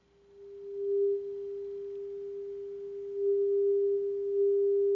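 A steady single test tone from the 1948 General Electric tube radio's speaker: the signal generator's modulation tone being received as the oscillator trimmer capacitor is adjusted during alignment. The tone fades in over the first second and gets louder again a little after halfway, as the set comes onto the signal.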